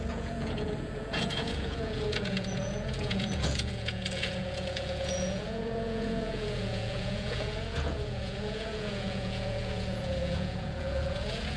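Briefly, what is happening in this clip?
Mini excavator's diesel engine and hydraulics running under load, the hum dipping and recovering in pitch again and again as the boom works. Brush and branches crackle and snap as the bucket shoves them into a pit.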